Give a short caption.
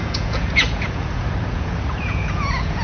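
A baby monkey squeaking and chirping.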